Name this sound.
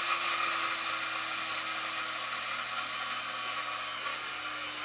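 kitchen appliance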